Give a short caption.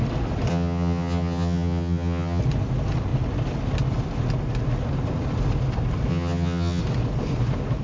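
Steady rumble of a vehicle driving on a gravel road, heard from inside the cab: engine and tyre drone with a constant crackle of loose gravel under the tyres.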